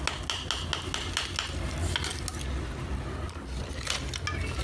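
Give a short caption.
Thin plates of roasted multani mitti (fuller's earth clay) clinking and scraping against each other as a gloved hand rummages through the pile.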